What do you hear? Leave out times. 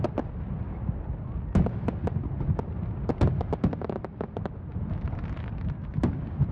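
Fireworks going off.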